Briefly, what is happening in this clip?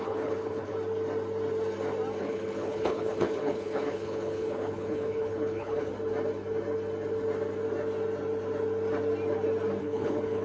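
Alveored electric meat grinder running with a steady hum while mincing meat, the chunks pushed through its feed throat and extruded as ground meat.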